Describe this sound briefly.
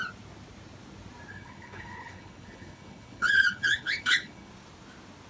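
Cockatiel chirping: two quick bursts of about four short notes each.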